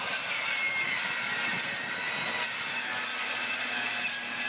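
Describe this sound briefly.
Milwaukee 6370-21 13-amp 8-inch metal-cutting circular saw cutting metal.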